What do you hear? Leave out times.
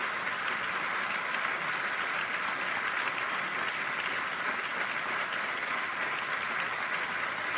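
Sustained applause from a large crowd of clapping hands in a courtroom, dense and steady throughout.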